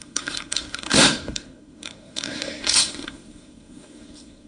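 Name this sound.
gunshot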